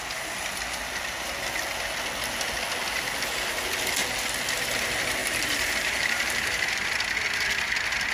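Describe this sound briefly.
G-scale model train running on outdoor garden track, its wheels and motors growing steadily louder as it draws near.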